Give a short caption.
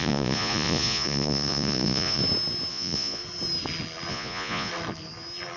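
Gaui X5 electric RC helicopter.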